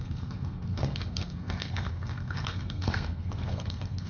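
Foil booster-pack wrappers crinkling as the packs are handled and gathered up: a run of irregular crackles and rustles.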